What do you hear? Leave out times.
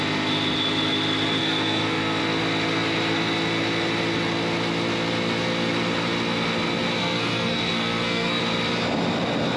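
Small motorcycle engine running at a steady cruise, its note holding even pitch.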